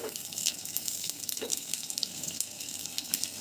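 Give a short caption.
Slivered almonds sizzling and crackling steadily in hot ghee in a nonstick frying pan, with a dense run of tiny pops from the frying.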